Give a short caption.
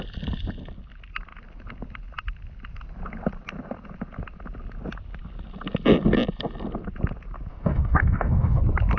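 Muffled gurgling and sloshing of water heard through an action camera held underwater over a coral reef, with many faint clicks throughout. The water noise grows louder.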